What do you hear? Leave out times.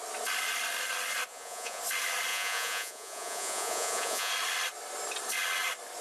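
Central Machinery bench belt sander grinding a small metal pipe fitting held against the running belt in repeated short passes, with brief dips in level between passes.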